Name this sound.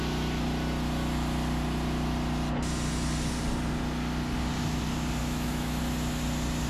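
engine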